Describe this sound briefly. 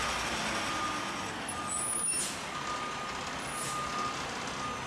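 Mack LR garbage truck running as it manoeuvres.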